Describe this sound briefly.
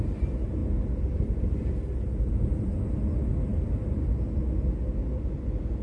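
Steady low rumble of a moving car's engine and tyres on the road, heard from inside the cabin.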